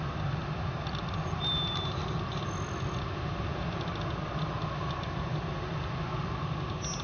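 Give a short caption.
Airbus A320-214's CFM56 jet engines running at taxi power, a steady low rumble with a broad hiss.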